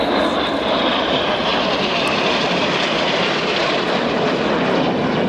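Four BAE Hawk T1 jets, each with a single Rolls-Royce Turbomeca Adour turbofan, flying past together in formation: a loud steady jet rush with a high whine that slides slowly down in pitch as they pass.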